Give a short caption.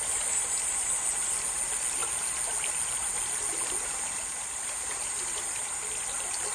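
Water running steadily through a roadside culvert, a constant trickling rush.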